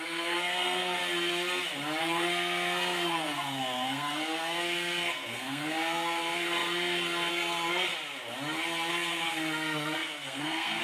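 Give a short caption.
Chainsaw cutting into a large trembesi log.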